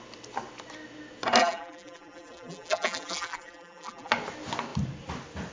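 Stainless steel ladle clinking and scraping against an enamelled Dutch oven as thick onion jam is ladled through a plastic funnel into glass canning jars: a series of separate knocks and scrapes.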